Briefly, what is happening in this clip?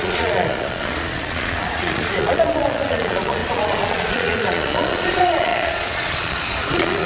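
Indistinct overlapping voices of people in a large indoor hall, with a steady hiss of background noise.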